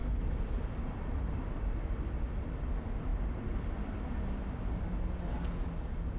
sounds of trains traffic passing on various layers. entrance to the Deutsche Bahn factory premises.
(tech: Olympus LS5 + Primo EM172 binaural)
Cologne, Germany, 14 May 2012